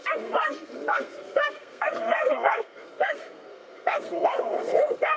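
Dogs barking in quick runs of sharp barks at a snake, with a short pause about two and a half seconds in before the barking picks up again.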